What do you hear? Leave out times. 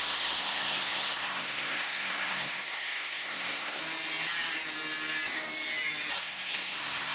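Angle grinder with a cut-off disc running and cutting through a thin sheet-metal shelf: a steady motor whine under a hiss of metal being cut, with a few brief breaks.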